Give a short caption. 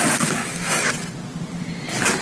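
Shirts being handled and rummaged through.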